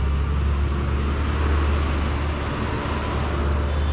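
Steady low rumble of a road vehicle in motion.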